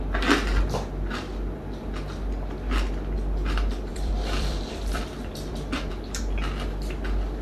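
Scattered light clicks and clinks of eating utensils against dishes and shells, irregular and unhurried, over a steady low hum.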